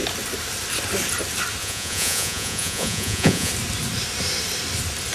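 A padded seat being handled and fitted onto a wooden horse-drawn buggy: faint knocks and rustling, with one dull thump about three seconds in and a sharp click near the end.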